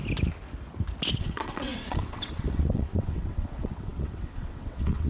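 Tennis rally on a hard court: sharp racket-on-ball hits and ball bounces a second or so apart, with light footsteps between them. Near the end comes a short voice call.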